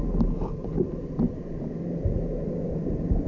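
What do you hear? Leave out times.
Underwater camera audio: a low rumble of water moving around the housing, with scattered knocks and clicks as the rig is handled, over a faint steady hum.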